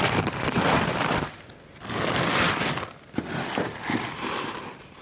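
Thin plastic bag crinkling and rustling in bursts as it is handled to unwrap a tractor foot-throttle pedal, with a few sharp clicks.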